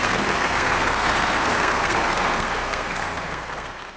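Audience applauding, steady, then fading out near the end.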